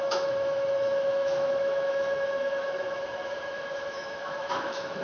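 Car assembly line noise: a steady mid-pitched machine tone over a background hum, with a sharp clank about a third of a second in and another near the end.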